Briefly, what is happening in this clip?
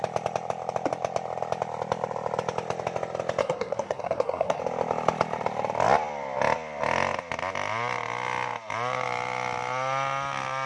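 Large two-stroke chainsaw, a home-assembled Stihl 070-type, cutting into a sengon tree trunk.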